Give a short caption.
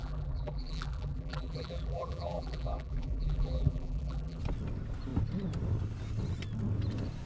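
Wind rumbling on the microphone over a steady low hum on a bass boat's front deck, with occasional thumps.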